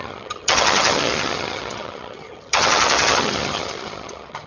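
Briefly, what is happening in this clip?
Full-automatic gunfire from machine guns and submachine guns.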